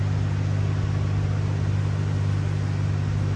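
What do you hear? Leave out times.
A steady low hum.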